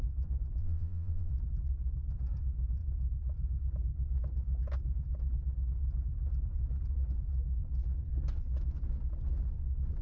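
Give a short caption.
Truck driving on a damp dirt road: steady low rumble of road and engine noise.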